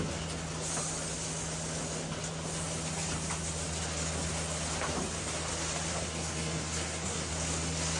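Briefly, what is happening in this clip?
Milking parlour machinery running: a steady low hum with a constant hiss from the milking system.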